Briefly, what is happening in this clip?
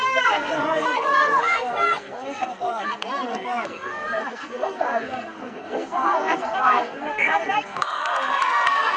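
Several people's voices talking and calling over one another, many of them high-pitched.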